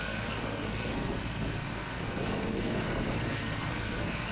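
Mil Mi-24V/35 helicopter running on the ground before takeoff: its twin turboshaft engines and main rotor make a loud, steady rush of noise with a low throb underneath.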